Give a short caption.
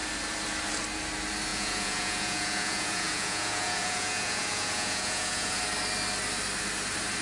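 Electric pressure washer running steadily, its motor hum under the hiss of the water jet as it is forced into the blocked drain of an air conditioner's indoor-unit drip pan to clear the clog.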